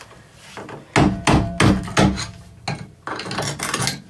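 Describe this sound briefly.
Screwdriver chipping and scraping hardened grout out from around tub and shower valve stems set in ceramic tile: irregular sharp taps, some in quick clusters, with scraping between.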